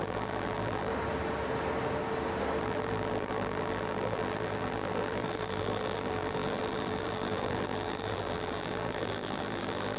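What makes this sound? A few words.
machinery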